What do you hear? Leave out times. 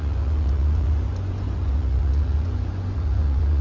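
A road vehicle's engine idling.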